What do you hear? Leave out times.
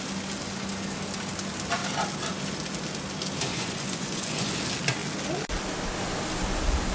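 Commercial kitchen gas range and oven running: a steady sizzling hiss over a low hum, with a few light knocks as the oven tray of roasted red peppers is handled.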